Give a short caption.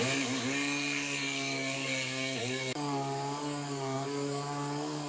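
Electric drill running steadily under load as its boring bit cuts into pine, a single steady motor pitch.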